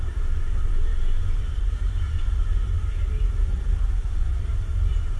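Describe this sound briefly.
Steady low rumble of wind buffeting the microphone as an open chairlift moves along its cable, with a faint steady hum underneath.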